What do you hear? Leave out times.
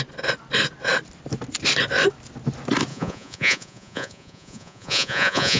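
A woman crying and sobbing, with gasping breaths that come in irregular bursts.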